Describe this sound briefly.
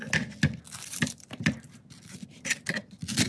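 A serrated kitchen knife cutting through an onion on a wooden cutting board, with the crackle of the dry skin being torn and peeled off by hand: irregular sharp cuts and knocks of the blade on the board.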